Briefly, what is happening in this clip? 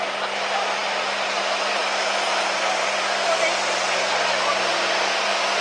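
Farm stock diesel tractor's engine running at full throttle under heavy load as it pulls a weight-transfer sled down the track, a steady loud drone throughout.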